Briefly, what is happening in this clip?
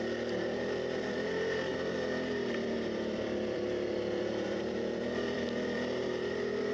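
Quad bike (ATV) engine running under way, its pitch rising and falling a little with the throttle.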